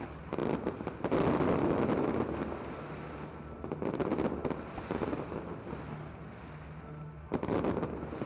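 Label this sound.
fireworks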